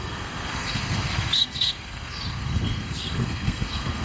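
Lorries and a tractor driving past with their engines running, and a vehicle horn giving two short toots in quick succession about one and a half seconds in.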